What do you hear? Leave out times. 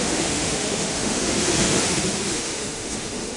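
Surf washing on a beach.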